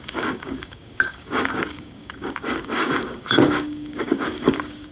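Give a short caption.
Slime and shaving cream being stirred in a bowl: irregular squishy, crackly sounds with occasional clinks of the stirring utensil against the bowl, which rings briefly after each.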